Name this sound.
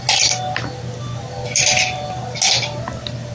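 plastic bag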